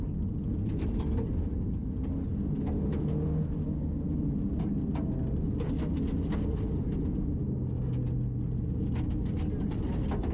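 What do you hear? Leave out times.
Rally car engine running hard at full load, heard inside the stripped cabin, its note rising and falling, with many sharp cracks and rattles of gravel striking the underbody.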